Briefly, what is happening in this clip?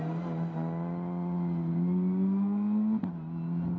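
Rally car engines at full throttle: a VW Golf II accelerates away hard, its engine note climbing through the revs and dropping back at each gear change.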